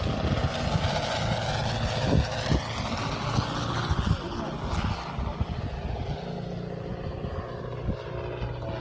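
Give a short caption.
The Valach 420 petrol engine and propeller of a 4.5 m radio-controlled Yak 54 aerobatic plane flying overhead.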